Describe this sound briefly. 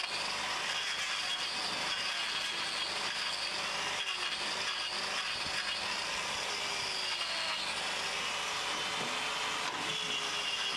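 Angle grinder trimming a cow's hoof, running continuously with a steady high whine and a grinding rasp, its pitch repeatedly sagging and recovering as the disc bites into the hoof horn.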